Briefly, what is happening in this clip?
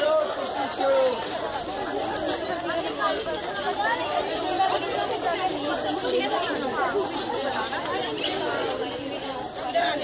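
A crowd of people chattering: many voices talking at once and overlapping, steady throughout.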